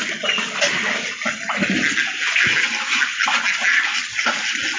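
Pigs chewing and snuffling at sweet potato leaves in a trough, a run of irregular short crunches and clicks.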